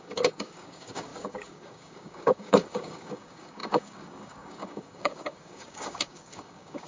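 Scattered light clicks, knocks and rustles, irregularly spaced, from hands handling the plush-covered parts and paper instructions of a cat scratching tree being assembled.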